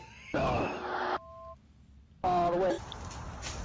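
Short vocal exclamations from a person, with gliding pitch, broken by a quiet gap that holds a brief steady two-note tone about one and a half seconds in. A faint background hiss follows near the end.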